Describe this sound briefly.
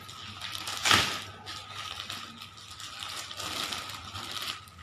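Plastic packaging crinkling and rustling as a white plastic courier mailer is cut open with scissors and cellophane-wrapped garments are handled, with a few sharp knocks against the table.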